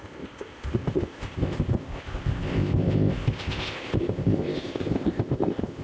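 Handling noise from a handheld microphone being passed along: irregular rubbing, rumble and bumps on the mic.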